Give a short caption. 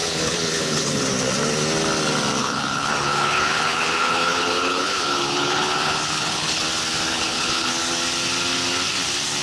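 Bajaj Pulsar 200 NS single-cylinder engine at racing speed, with wind rushing over the bike.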